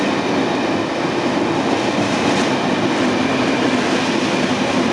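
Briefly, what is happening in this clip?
Kowloon–Guangzhou through train, an Re 460-type electric locomotive hauling double-deck coaches, running non-stop through a station at speed. A steady noise of wheels on rails carries faint whining tones, and the level rises slightly as the coaches pass.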